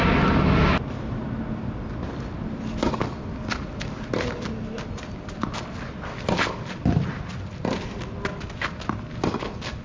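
A loud steady rush of noise cuts off abruptly about a second in. Then comes a tennis rally: sharp racket-on-ball strikes and ball bounces, roughly one every half second to second, with footsteps on the court.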